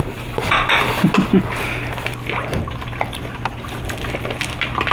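Several Rottweiler puppies eating dry kibble off a tile floor: irregular crunching and sharp clicks of pellets being chewed and scattered.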